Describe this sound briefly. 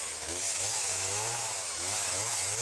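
Two-stroke gasoline chainsaw revved up and down in repeated bursts as it cuts through brush and a log, dropping back to a lower, steady run between the cuts.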